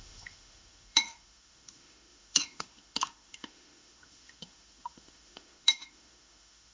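A metal spoon clinking against the inside of a glass tumbler as a drink is stirred: about a dozen irregular, ringing clinks, the loudest about a second in and near the end.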